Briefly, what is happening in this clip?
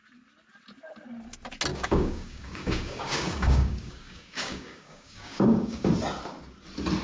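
Corded Bosch jigsaw cutting a wooden board.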